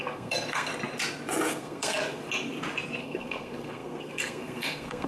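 Chopsticks and a spoon knocking and clinking against a ceramic noodle bowl: a scattering of short, irregular clicks, more of them in the first half.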